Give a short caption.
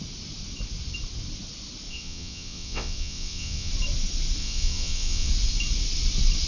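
Steady high-pitched insect chorus.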